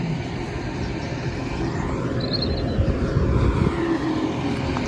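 Tractor engine running steadily, a low continuous rumble.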